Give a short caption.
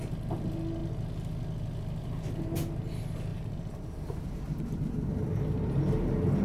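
Isuzu Erga Mio city bus heard from inside the cabin: its diesel engine runs at a steady note while the bus travels at an even pace.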